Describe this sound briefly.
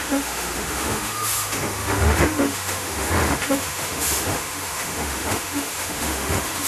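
Class 144 Pacer diesel railcar heard from its cab as it pulls away.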